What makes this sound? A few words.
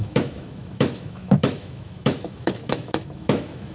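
hand tools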